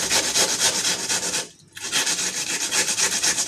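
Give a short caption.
A red onion being grated on a flat metal grater.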